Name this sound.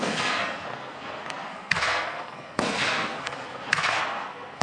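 fireworks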